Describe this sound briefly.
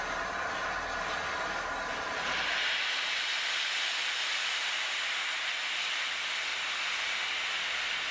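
Steam locomotive 34046 Braunton, a rebuilt Bulleid West Country class Pacific, standing and blowing off steam.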